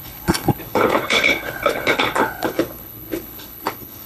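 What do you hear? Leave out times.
A metal spoon clinking and scraping against a small ceramic dish of dipping salt, with scattered small clicks.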